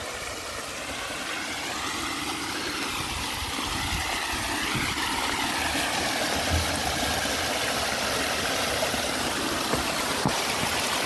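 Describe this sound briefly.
Water running and trickling over rocks in a small artificial waterfall and shallow stream. The sound grows steadily louder for most of the time.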